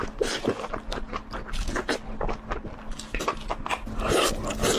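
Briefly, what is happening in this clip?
A person chewing and crunching food in irregular bites.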